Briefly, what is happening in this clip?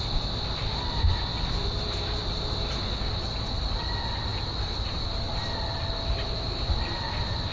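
Continuous high-pitched trilling of singing insects in the woods, one steady unbroken tone, with a few faint soft knocks scattered through it.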